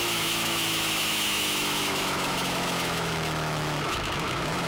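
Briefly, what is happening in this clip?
Suzuki SV650's V-twin engine on the move, its note rising and falling several times as the bike speeds up and slows down, under loud wind rush on the handlebar microphone.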